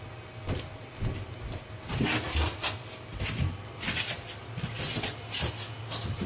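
Scattered rustles and light knocks of someone handling and rummaging through things, loudest about two seconds in and again around five seconds in.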